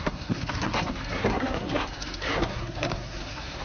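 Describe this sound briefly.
Mountain bike rolling down a rocky, loose dirt trail: tyres crunching over stones and dirt while the bike rattles with many small, irregular knocks.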